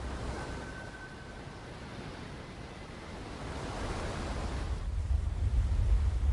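Heavy ocean surf and wind: a steady rushing wash, with a deep rumble of big waves swelling in about halfway through and staying loud.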